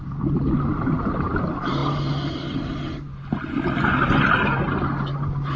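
A diver breathing underwater through a regulator fed by a surface air compressor hose: bubbling exhalations alternate with two hissing inhalations.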